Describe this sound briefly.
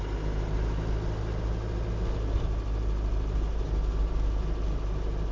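Car engine and tyre noise heard from inside the cabin while driving on a wet road.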